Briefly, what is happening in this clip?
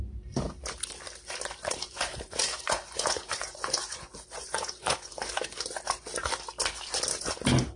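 Hands tossing and rubbing mustard-coated raw quail pieces in a stainless steel bowl.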